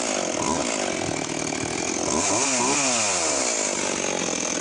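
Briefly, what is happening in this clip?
Tanaka ECV-5501 two-stroke chainsaw, built on Husqvarna 55 engine internals, just restarted.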